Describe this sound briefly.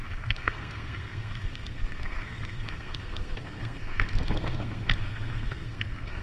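Trek Stache 7 mountain bike ridden over rocky dirt singletrack: tyres crunching on dirt and gravel, with frequent clicks and knocks as the bike and camera mount rattle over rocks, under a steady low rumble of wind on the microphone.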